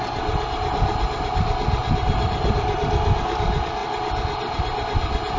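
A 1.5 hp electric meat grinder runs steadily under load while coarse-grinding venison trim. Its motor gives a constant whine over an uneven low rumble as the meat is forced through the coarse plate.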